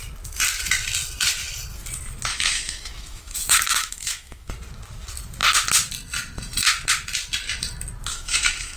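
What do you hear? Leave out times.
Plastic bubble wrap crinkling and crackling as it is pulled open by hand.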